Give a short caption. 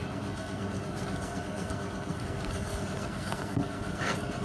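Steady background hum like an idling engine, with a few short knocks of hard plastic phones being handled.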